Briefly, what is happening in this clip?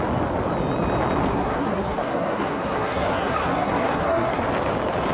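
Continuous stream of cars and pickup trucks driving past on a wet road, tyres hissing on the wet surface, with car horns tooting several times.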